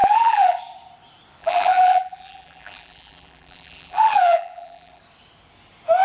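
Bird call imitation blown through a man's cupped hands: four hooting notes, each under a second, spaced roughly two seconds apart. Three rise and fall in pitch; the second holds one flat pitch with more breath noise.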